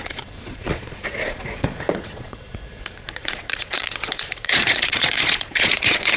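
Plastic anti-static (ESD) bag being handled and opened. Sparse rustles and taps come first, then dense crinkling of the plastic from just past the halfway point to the end.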